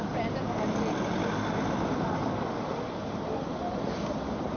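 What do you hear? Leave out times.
Steady road traffic on a busy street: cars and other vehicles passing close by, with the noise of engines and tyres holding at an even level throughout.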